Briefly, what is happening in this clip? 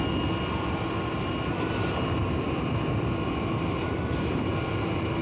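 Truck-mounted Cifa K41 concrete boom pump running steadily while pumping concrete: a continuous heavy engine-and-machinery drone with steady hum tones.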